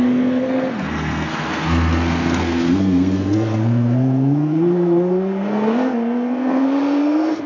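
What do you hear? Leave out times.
Nissan GT-R R35's twin-turbo V6, tuned to about 700 hp and breathing through an Akrapovic exhaust, accelerating hard through the gears: the engine note climbs and drops sharply at each upshift, several times over, with slower falling stretches as the car lifts off and passes by.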